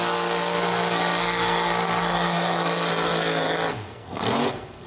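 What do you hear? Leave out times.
Lifted pickup mud truck's engine held at high revs while plowing through a mud pit.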